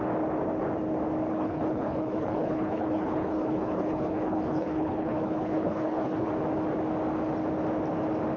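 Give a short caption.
Homemade electric RC airplane's motor and propeller running at a steady throttle in flight: a constant drone over a rush of air.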